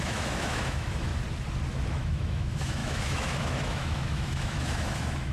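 Small waves washing in on a beach, a hissing wash that swells about half a second in and again around three and a half seconds in, over a steady low rumble of wind buffeting the microphone.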